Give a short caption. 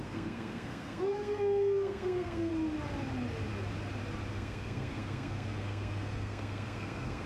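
POMA cable-car gondola running through a station on its drive wheels: a steady mechanical hum and rumble.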